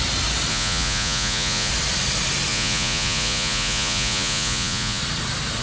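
Steady hiss of compressed air running through a pneumatic oil extractor, with a steady low hum underneath.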